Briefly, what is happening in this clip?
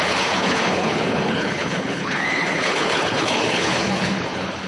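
A train running on steel rails: a steady rumble with clattering and a few brief high wheel squeals.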